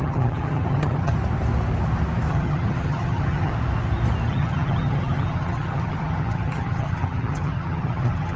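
Steady low rumble of wind and handling noise on a phone's microphone as it is carried along a path, with a few faint clicks.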